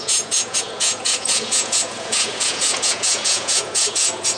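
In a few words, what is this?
scrubbing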